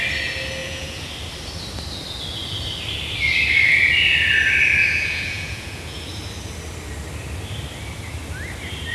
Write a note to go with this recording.
empty silo bunker from Soviet times